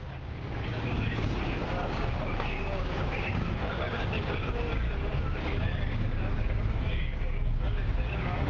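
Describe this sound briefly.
Busy street noise with people talking and vehicle engines running.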